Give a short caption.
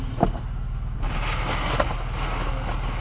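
Steady low hum of an idling vehicle engine heard from inside a car.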